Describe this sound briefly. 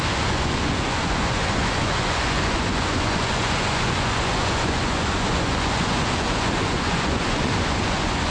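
Steady rushing road noise of a car driving in the rain, tyres hissing on wet pavement over a deep rumble, unchanging throughout.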